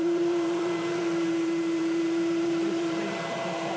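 Vacuum-forming machine's vacuum motor running, a steady whine over a rush of air, drawing a heated clear plastic sheet down tight over a visor mold.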